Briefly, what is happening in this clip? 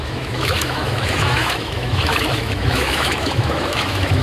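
Small waves lapping and splashing against shoreline rocks in shallow sea.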